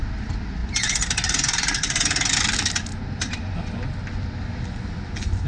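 Manual RV awning being tugged out by its pull strap with an awning hook: a rapid clicking rattle from the awning's roller mechanism starts about half a second in and lasts about two seconds, followed by a few single clicks. The awning is not rolling out because it is hung up at a latch.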